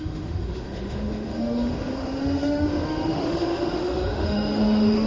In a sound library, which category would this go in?
Sound effects > Vehicles